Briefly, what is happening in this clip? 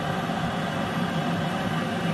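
A machine running steadily with an even, unchanging drone.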